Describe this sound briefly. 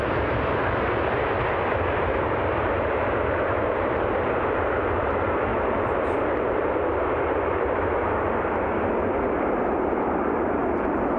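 Airbus A330 twin-engine jet airliner on its takeoff roll, both turbofan engines at takeoff power.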